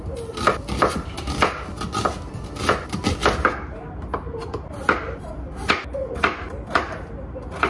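Kitchen knife chopping food on a cutting board: about a dozen sharp, uneven strokes that start about half a second in, some in quick pairs and runs, others spaced out.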